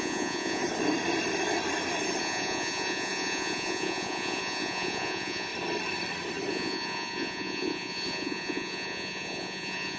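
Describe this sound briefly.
Loaded covered hopper cars rolling slowly on the rails, their steel wheels squealing with many high, steady tones.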